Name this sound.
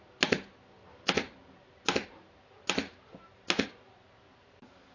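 wood knocking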